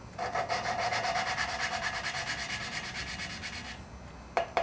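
Valve being hand-lapped into its seat in a Chevy 250 inline-six cylinder head: the lapping tool is spun back and forth between the palms, and the coarse-grit lapping compound grinds with a rapid, pulsing gritty rasp for about three and a half seconds. Three sharp clicks follow near the end.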